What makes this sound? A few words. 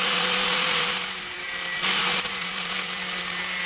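angle grinder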